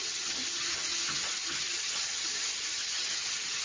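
Raw ground beef sizzling in a hot skillet, a steady frying hiss, while it is stirred and broken up with a utensil.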